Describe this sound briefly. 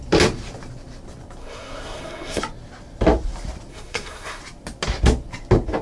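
A cardboard trading-card box being cut open with a box cutter and handled: a series of sharp taps and knocks as the box is opened and set against the table, with soft cardboard and plastic rustling between them.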